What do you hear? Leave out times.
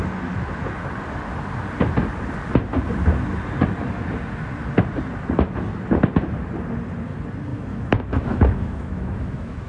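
Aerial fireworks shells bursting.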